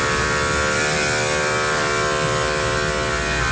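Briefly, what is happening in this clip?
Electric pet grooming clippers running with a steady buzz as they shave a large dog's coat, with a few light taps along the way.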